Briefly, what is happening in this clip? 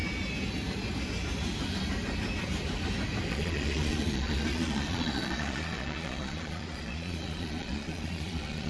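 Freight cars rolling past on the track: a steady, loud rumble of steel wheels on the rails.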